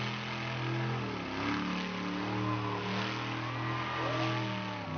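Monster truck engine revving up and down several times while its wheels spin on the grass. A thin higher whine rises alongside the revs near the end.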